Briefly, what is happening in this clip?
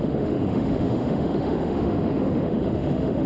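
A Suzuki GSX-R1000's inline-four engine at track speed, heard through heavy wind rush on an onboard microphone. The engine note rises and falls with throttle and gear changes.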